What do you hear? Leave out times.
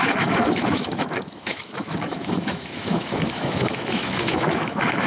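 Mountain bike descending a rough dirt trail: tyres rolling and skidding over packed earth and fallen leaves, with the bike rattling and knocking over roots and bumps. It is loudest on the rougher stretches.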